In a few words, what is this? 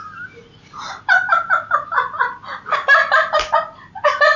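laughter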